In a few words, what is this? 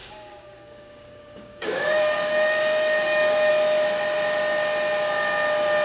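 test rig motor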